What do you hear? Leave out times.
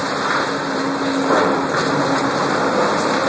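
Diesel engine of a demolition excavator running steadily with a low hum, with a few brief knocks as debris is worked.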